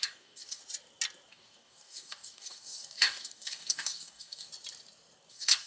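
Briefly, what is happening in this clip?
Metal hand tools, a socket wrench and extension, clinking and scraping against engine parts in irregular bursts of sharp clicks and rattles.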